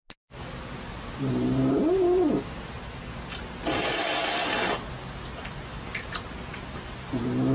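A domestic cat vocalizing at something it sees outside the window: a drawn-out call about a second in, a second-long rush of noise in the middle, and another longer call starting near the end.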